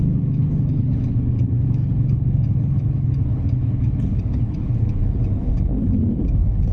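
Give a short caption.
Steady low rumble of engine and road noise inside the cabin of a moving car.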